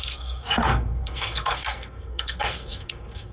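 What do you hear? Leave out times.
Thin steel guitar string being wound by hand onto a Gibson Les Paul's tuning post: scattered light metallic clicks and ticks as the tuner turns and the loose string end rattles against the headstock.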